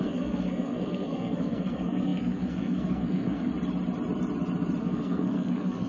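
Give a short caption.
Engine sound from an RC car's hobby-grade sound module, played through its on-board speaker.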